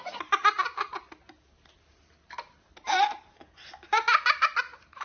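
A young child laughing in about four bouts of quick giggles, with short pauses between them.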